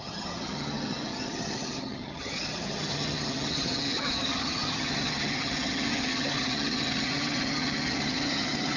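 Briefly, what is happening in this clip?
Kyosho Blizzard SR radio-controlled snowcat's electric drive motors and gearboxes whining, the pitch rising as it speeds up and falling as it slows, over and over.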